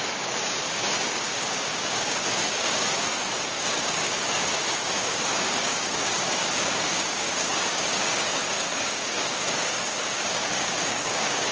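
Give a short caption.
Floodwater rushing along streets in torrential rain: a loud, steady rush of water.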